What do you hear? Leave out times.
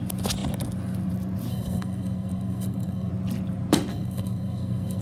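Handling noise close to the floor.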